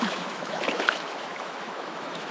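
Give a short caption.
River current rushing and lapping around a drifting inflatable pontoon boat.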